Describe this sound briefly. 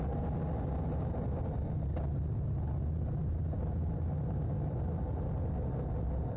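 Motorcycle riding through city traffic: a steady, heavy wind rumble on the bike-mounted microphone over the running engine, with a few brief clicks.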